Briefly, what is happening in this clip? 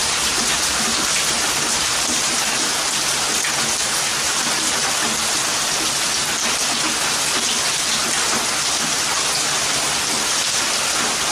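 Heavy rain falling steadily: a dense, even hiss with many small drop ticks.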